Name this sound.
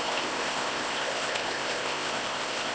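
river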